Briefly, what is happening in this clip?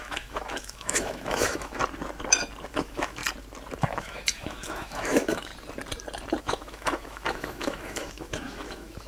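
Close-miked chewing and biting of boiled dumplings, with irregular wet mouth sounds and small clicks throughout.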